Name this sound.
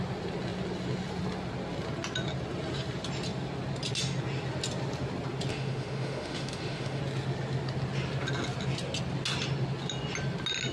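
metal clinks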